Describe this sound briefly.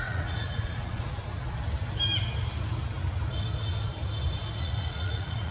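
Outdoor ambience.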